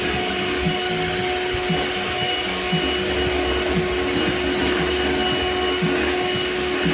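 Electric hand mixer running at a steady speed, its beaters whipping homemade ice cream mix in a glass bowl: an even motor whine.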